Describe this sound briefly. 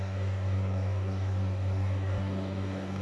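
Boat's engine running with a steady low drone.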